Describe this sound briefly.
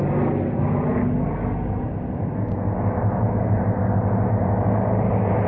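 Warbird piston engines droning.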